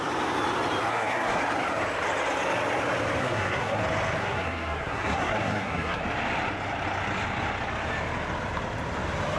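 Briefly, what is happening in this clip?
Diesel tandem-axle dump truck, loaded with asphalt, approaching and passing close by.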